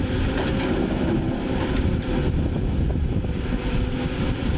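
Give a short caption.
Caterpillar 320D excavator's diesel engine running at working speed, a steady drone whose lower tones rise and fall as the arm and bucket move earth.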